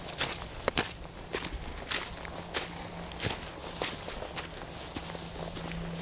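Footsteps in snow, irregular steps every half second or so. Two sharp clicks about half a second in are the loudest sounds.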